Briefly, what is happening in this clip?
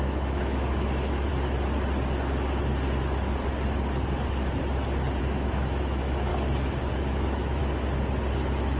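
Truck-mounted borewell drilling rig running steadily while drilling: a loud, even engine drone under a continuous rushing hiss.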